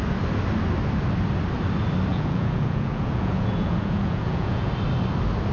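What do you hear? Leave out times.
Steady traffic noise from a busy city road, a continuous low rumble.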